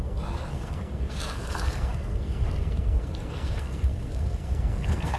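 Calm sea water lapping and trickling faintly at a pebble and shell shore, under a steady low rumble of wind on the microphone.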